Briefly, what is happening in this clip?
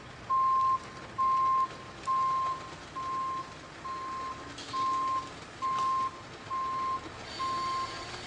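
A telehandler's engine runs steadily.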